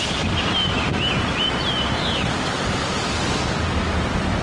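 Steady outdoor rushing and low rumble of wind and distant traffic, with a few faint high chirps in the first half and a single short click about a second in.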